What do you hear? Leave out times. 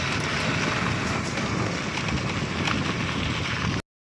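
Wind buffeting the microphone over the running engine of a moving motorcycle, steady throughout.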